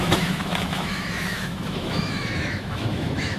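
A few faint bird calls, about a second and again about one and a half seconds in, over a low steady hum.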